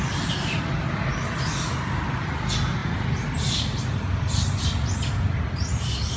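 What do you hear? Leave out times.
Short, high-pitched animal squeaks and chirps, several falling in pitch, repeated at irregular intervals over a steady low rumble.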